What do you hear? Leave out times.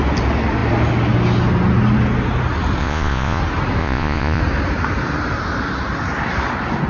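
Street traffic.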